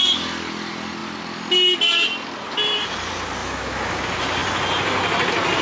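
Road traffic: vehicle horns give several short honks in the first three seconds. After that a motor vehicle's engine runs steadily and grows louder.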